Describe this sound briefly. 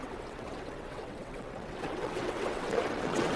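Small sea waves lapping and washing against the waterfront.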